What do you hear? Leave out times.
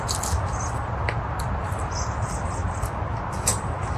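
Evening woodland ambience: faint, scattered short high chirps from small birds.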